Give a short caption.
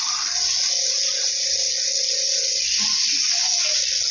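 Food sizzling in a frying pan, a steady high hiss that runs on without a break.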